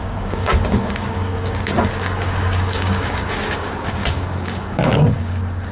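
Paper packing slips being handled and set down on a table: a few light taps, and a short, louder rustle about four and a half seconds in, over a low steady hum.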